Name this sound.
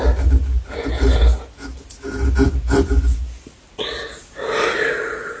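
carving gouge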